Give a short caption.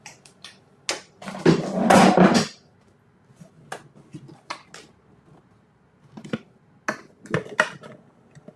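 Cutting plates, a die and cardstock being handled on a Stampin' Cut & Emboss manual die-cutting machine: scattered light clicks and taps.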